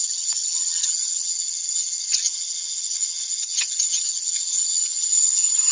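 High-speed spindle of a DIY CNC machine running while drilling a copper-clad circuit board: a steady high hiss with a thin whine, broken by several sharp clicks.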